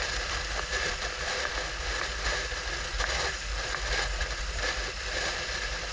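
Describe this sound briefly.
Motorcycle riding at road speed, heard from a camera mounted on the bike: steady wind and road noise with a low rumble. A few sharp clicks break through.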